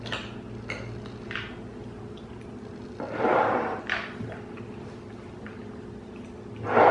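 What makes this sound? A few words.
spoon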